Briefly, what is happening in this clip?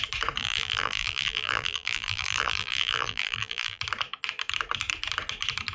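Fast typing on a Mode SixtyFive custom mechanical keyboard fitted with lubed, filmed Husky Pie switches, a POM half plate and PBT keycaps: a dense, steady run of keystrokes broken by a few short pauses.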